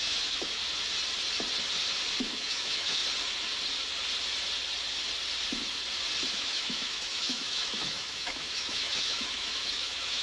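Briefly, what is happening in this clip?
Steam locomotive chuffing in a rapid, even rhythm that slows and drops in pitch as the train loses speed.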